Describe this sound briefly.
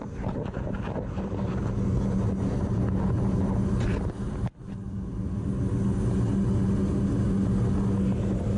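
Goodman gas furnace running.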